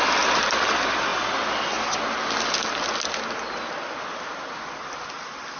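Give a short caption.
Road noise from a passing vehicle, a steady hiss that fades away gradually.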